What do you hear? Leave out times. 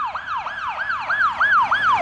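Police car siren in the fast yelp mode.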